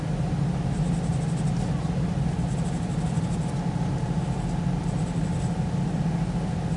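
Graphite pencil scratching faintly on drawing paper in short spells of sketching strokes, over a steady low hum.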